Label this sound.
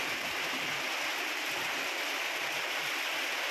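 rain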